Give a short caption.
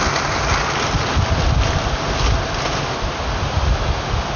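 Heavy rain falling steadily, a dense even hiss, with irregular low rumbles underneath.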